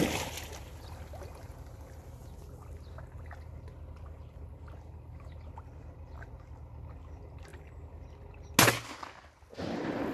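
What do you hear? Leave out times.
A Deutsch Drahthaar swimming in a river.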